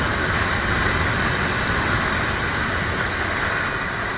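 Kawasaki Ninja 300 motorcycle at road speed: a steady rush of wind and road noise over the microphone with the engine underneath, easing off slightly toward the end.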